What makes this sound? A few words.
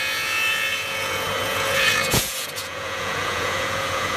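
woodworking machine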